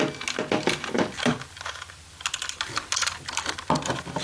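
Hard plastic Lego Technic parts clicking and knocking as they are handled and fitted together, irregular clicks with a quick run of them in the second half and a sharper knock about four seconds in.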